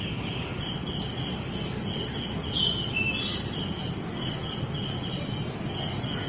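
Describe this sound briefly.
Insects chirping steadily in a fast pulsing trill over a thin high whine.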